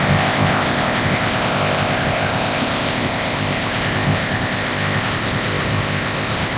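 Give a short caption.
Waterfall water rushing steadily over wide, low rock-ledge cascades, a continuous even roar of falling water.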